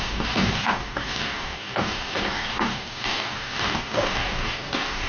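Chicken pieces in thick masala frying with a steady sizzle in a nonstick wok while a wooden spatula stirs and turns them, making irregular scrapes and taps against the pan.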